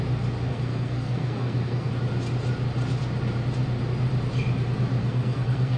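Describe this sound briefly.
Steady low machine hum from the meat room, with a few light clicks and taps as foam trays and absorbent pads are handled and steaks set down.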